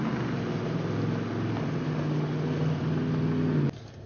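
A motor vehicle engine running steadily at a low pitch, cut off abruptly just before the end.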